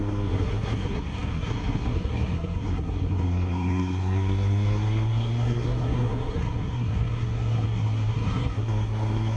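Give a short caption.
Kawasaki ZX-14R's inline-four through a Yoshimura R77 exhaust, heard close to the silencer, accelerating hard up a twisty road. The exhaust note rises in pitch several times as the bike drives out of the bends, holds steady for stretches, and drops back between them.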